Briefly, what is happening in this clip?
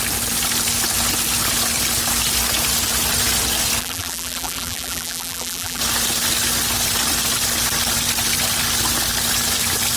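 Garden waterfall: water trickling and splashing in thin streams down a mossy stacked-stone wall into a pond, steady and unbroken, with a faint steady low hum underneath.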